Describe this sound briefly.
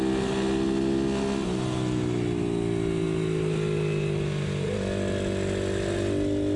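Pitbike's single-cylinder four-stroke engine revving hard on track.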